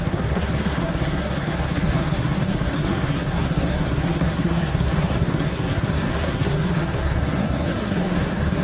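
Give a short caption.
Homemade band sawmill with its blade on two car wheels, running with a steady engine drone.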